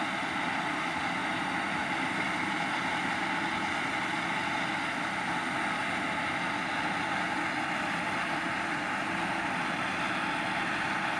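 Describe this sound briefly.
Steady, loud engine noise on a flight line: a rushing whine with several held high tones, unchanging throughout.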